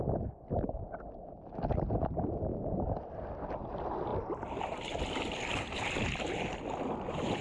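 Seawater rushing and splashing around a surfer's action camera: muffled for about a second as the camera goes under, then a loud hiss of splashing water and spray on the microphone for the second half, as the surfer paddles out over the waves.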